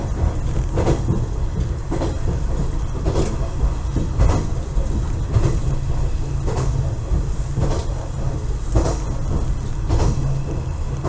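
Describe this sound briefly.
KiHa 110 series diesel railcar running along the line, heard from inside the rear cab: a steady low rumble of engine and running gear.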